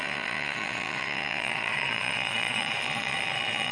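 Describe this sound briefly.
Model train locomotive running steadily along the track, its MTH Proto-Sound 2 sound system playing a diesel engine rumble.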